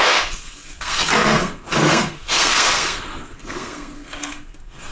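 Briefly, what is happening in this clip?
Tiling work: a trowel scraping and spreading a wet mortar bed in repeated strokes, with a few short dull knocks.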